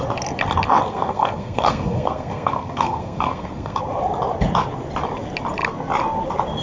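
Horses' hooves knocking irregularly on the paved street as mounted horsemen walk past.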